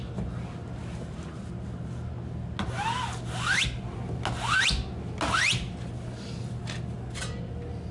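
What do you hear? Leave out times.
Cloth rubbing across shiny foil-like vinyl wallpaper, squeaking in short upward-gliding squeals.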